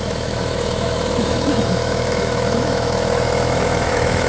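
Small two-stroke outboard motor, a 1978 2 hp Johnson, running steadily as the boat moves along, its drone holding an even pitch and level.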